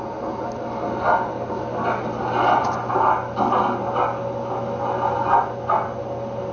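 Soundtrack of a film played back through loudspeakers in a room, muffled and indistinct, with irregular short sounds over a steady low electrical hum.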